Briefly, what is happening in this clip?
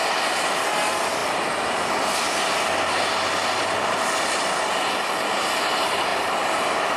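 Jet airliner engines running steadily: a continuous loud rush with a thin, steady whine on top.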